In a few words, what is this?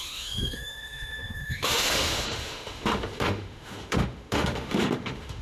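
ladder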